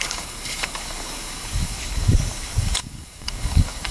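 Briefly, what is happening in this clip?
Low, dull thumps of a handheld phone being jostled while walking over dry ground, with a few sharp clicks.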